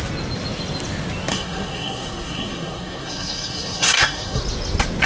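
A padded front-window cover for a travel trailer rustling and slapping as it is handled and lifted onto the trailer's front, with a sharp crackle about four seconds in. A steady low hum runs underneath.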